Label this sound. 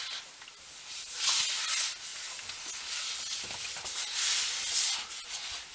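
axle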